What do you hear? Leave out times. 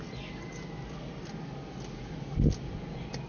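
Scattered light clicks of chickens pecking food, over a steady low background hum.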